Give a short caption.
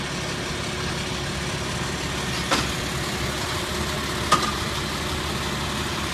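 A flatbed truck's engine idling steadily at the curb.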